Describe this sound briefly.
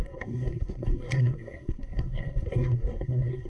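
Underwater handling noise from a dive handcam in its housing: a continuous, uneven low rumble with frequent small knocks and scrapes as the housing rubs and bumps against the diver's gear.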